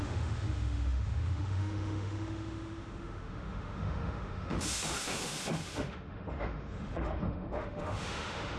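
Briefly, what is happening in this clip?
A forklift engine runs under load as it carries a bundle of strand board into a trailer, its pitch rising and falling as it works.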